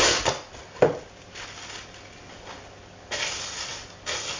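Glad Press'n Seal plastic wrap rustling and crinkling as it is pulled off and pressed down over a glass measuring bowl, in two stretches, with a single sharp knock about a second in.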